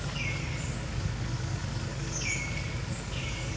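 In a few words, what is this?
bird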